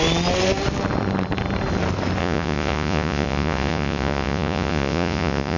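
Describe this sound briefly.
Small camera drone's motors spinning up.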